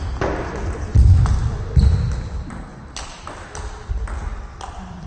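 Table tennis rally: the celluloid ball clicking sharply off the bats and the table about once a second, each hit echoing briefly in the sports hall.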